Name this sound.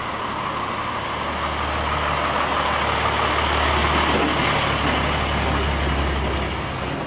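truck engine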